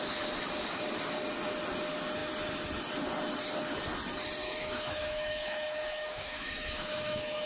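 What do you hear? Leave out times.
Milunho 9500Pa cordless handheld car vacuum running with a steady motor whine and suction hiss as it works over fabric car seats.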